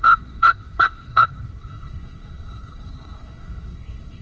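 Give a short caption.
Wild turkey yelps.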